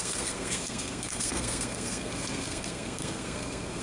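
Paper and small craft tools being handled: a few scattered light clicks and rustles over a faint steady hum.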